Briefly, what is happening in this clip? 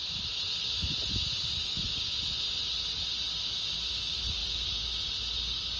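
Chorus of cicadas droning steadily, a continuous high buzz with no breaks.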